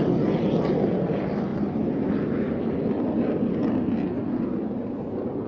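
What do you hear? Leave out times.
Surya Kiran team's BAE Hawk jet trainers flying past in formation.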